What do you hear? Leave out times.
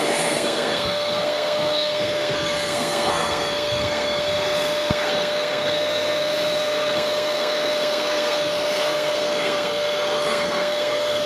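Shop-vac running steadily with a constant whine, sucking sand from between dahlia tubers in a storage box.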